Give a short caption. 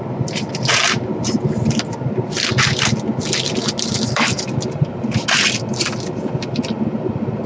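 Plastic zip-lock bags of replacement DC power jack cables crinkling and rustling as they are rummaged through, with irregular sharp clicks and knocks from parts being handled.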